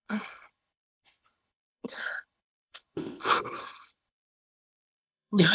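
Several short, soft sighs and breaths through the silence of a pause, each under a second long with dead silence between them, then a voice starts speaking near the end.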